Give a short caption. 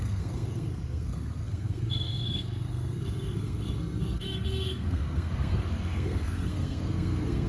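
Motorcycle riding through city traffic: a steady low rumble of wind and engine on the onboard microphone.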